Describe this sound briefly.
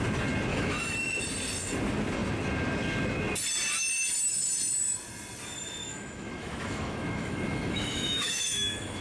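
CSX double-stack intermodal freight train's container well cars rolling past over a level crossing. Their wheels give high-pitched squeals that come and go at shifting pitches over the steady rumble of wheels on rail.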